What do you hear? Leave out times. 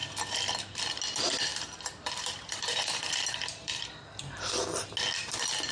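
A metal spoon stirring and scraping through an iced milky dessert in a glass bowl, clinking against the glass and the ice cubes in several spells with short pauses between.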